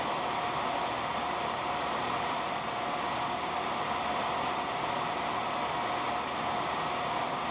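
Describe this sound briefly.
Shopsmith combination machine running as a lathe, a steady motor whine with a constant tone, as a graphite rod is turned in its chuck.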